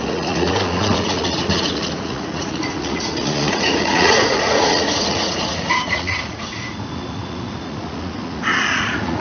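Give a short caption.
Tram running on steel rails: rumble and hiss, with the wheels squealing on the rails in a thin high tone that comes and goes.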